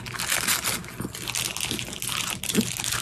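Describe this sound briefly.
Plastic film wrapper of a convenience-store tuna-mayonnaise triangle kimbap crinkling and crackling close to the microphone as it is torn open and handled, in irregular bursts.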